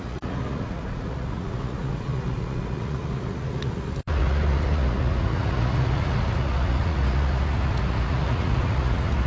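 A steady low hum, then after a sudden cut about three and a half seconds in, a louder steady low rumble of a semi truck's diesel engine idling.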